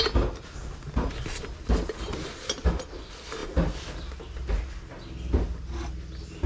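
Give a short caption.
Handling noise: irregular knocks, bumps and rubbing against the recording device, with occasional light clinks, over a steady low rumble.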